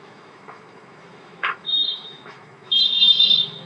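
A short high-pitched beep-like tone about two seconds in, then a louder, longer one lasting about a second near the end, over faint steady hiss and a few light clicks from an open microphone.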